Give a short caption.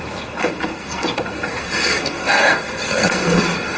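An old wood-cased CRT television set being handled.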